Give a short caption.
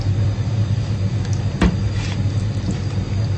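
A hand squishing and kneading chicken pieces in a thick spice marinade in a glass bowl, with scattered sharp clicks and taps against the bowl, two of them louder, over a steady low hum.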